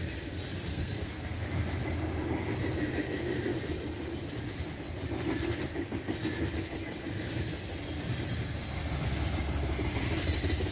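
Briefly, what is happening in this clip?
A long train of loaded coal gondolas rolling past at speed: a steady, heavy rumble of steel wheels on rail, with wheels clicking over the rail joints throughout.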